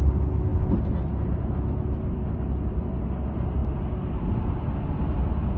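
Steady low rumble inside a coach bus's passenger cabin as it drives along: engine and road noise heard through the floor and windows, with a faint steady hum.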